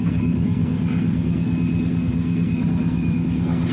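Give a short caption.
Off-road 4x4 engine running at a steady idle, an even low drone with no revving.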